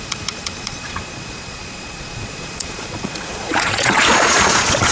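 Water splashing around a small rowing boat on a river. A few faint knocks come first; from about three and a half seconds in there is much louder splashing and rushing water.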